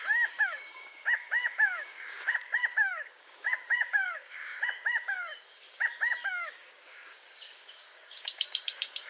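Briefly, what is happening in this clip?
Newly hatched quail chicks peeping.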